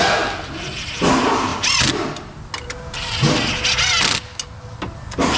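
Cordless driver spinning bolts into a lower intake manifold in about four short bursts, its motor pitch rising and falling as each bolt threads in. The bolts are being run down against the drag of thread locker and have not yet bottomed out.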